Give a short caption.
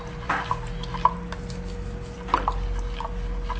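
A metal spoon stirring tapioca starch and water in a plastic measuring jug, making quick, irregular clicks and taps against the jug, to dissolve the starch into a milky mixture.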